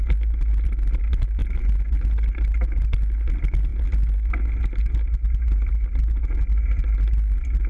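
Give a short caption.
Mountain bike riding over a dirt and leaf-covered forest trail, heard through a bike- or body-mounted action camera: a constant heavy rumble of wind and vibration on the microphone, with continual small rattles and knocks from the bike over the rough ground.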